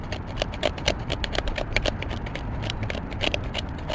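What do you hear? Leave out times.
Hand-turned salt and pepper mill grinding over raw ground beef.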